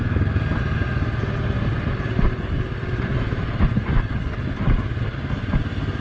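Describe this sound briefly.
Off-road vehicle engine running steadily under way, with frequent knocks and clatter from the machine jolting over rough ground.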